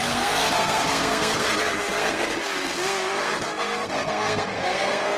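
LS V8 drift car revving hard through a drift, its engine pitch climbing at the start and then rising and falling with the throttle, over a steady hiss of spinning, squealing tires, with a sharp rev up and back down near the end. The engine is running a cylinder down with a spark plug wire off.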